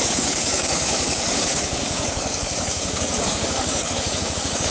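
Dense, steady splashing of many fish thrashing in the shallow water trapped inside a seine net. Under it, the even, rapid putter of an engine running at idle.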